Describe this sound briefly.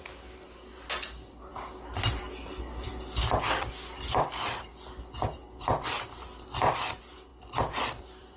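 Chef's knife cutting a green bell pepper on a cutting board.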